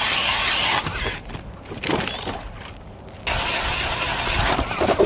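Ice auger boring into lake ice, its blades shaving and crunching through the ice in two long bouts of drilling with a short pause and a brief scrape between them.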